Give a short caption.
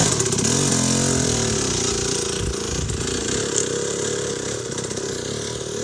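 Dirt bike engine revving up and down again and again as the rider feathers clutch and throttle up a steep rock garden, fading as the bike climbs away.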